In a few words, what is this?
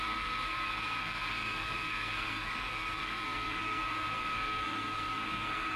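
avionics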